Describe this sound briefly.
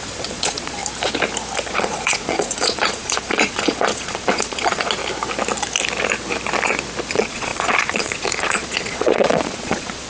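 Close-miked chewing of soft, chewy cinnamon-flavoured chigiri mochi: a steady run of sticky, wet mouth clicks and smacks.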